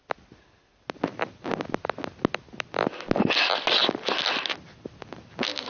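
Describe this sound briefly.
Handling noise from a phone being moved about: after a short quiet, scattered sharp clicks.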